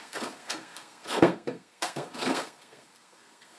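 Computer motherboards being slid and stacked on a cupboard shelf: a few irregular knocks and scrapes, the loudest about one and a half seconds in.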